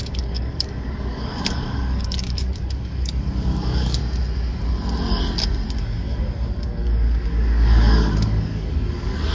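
Low, steady rumble of a car cabin, swelling briefly near the end, with many light clicks and rattles scattered through it.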